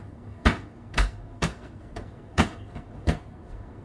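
Sharp hand claps and slaps between two people, about seven in an uneven rhythm of roughly two a second.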